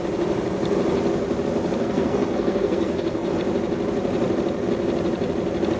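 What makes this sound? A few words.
motorcycle engine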